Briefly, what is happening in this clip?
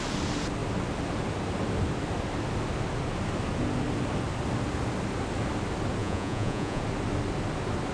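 Steady rush of a large waterfall pouring into its plunge pool, the river running high after rain.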